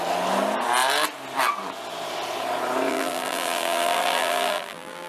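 Sports car accelerating hard past on the road, its engine revving up, shifting gear twice in quick succession about a second in, then pulling steadily before easing off near the end.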